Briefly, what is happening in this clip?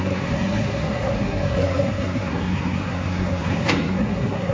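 Komatsu PC200 hydraulic excavator's diesel engine running steadily while the boom, arm and upper structure are worked.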